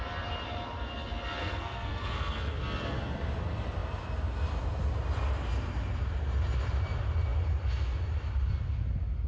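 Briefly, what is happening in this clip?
Airbus A320 jet engines running as the airliner moves along the runway.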